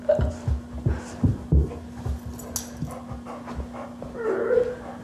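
Irregular low thuds of bare feet and a young silver Labrador's paws on carpet as the boy and dog scuffle, with the dog panting.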